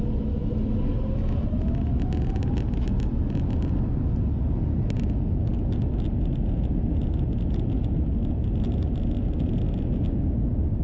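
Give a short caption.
Airbus A350-900's Rolls-Royce Trent XWB engines heard inside the cabin on the takeoff roll.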